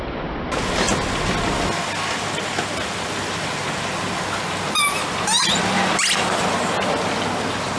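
Rubber ducks squeaking as a car tyre rolls onto them and squashes them: three short squeaks about halfway through, over a steady hiss.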